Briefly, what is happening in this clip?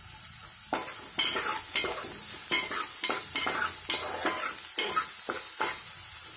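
Chopped onions sizzling in hot oil in a metal pot as they are fried until brown, with a steel spoon stirring them and scraping and clinking against the pot.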